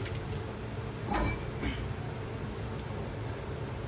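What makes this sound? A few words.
power tool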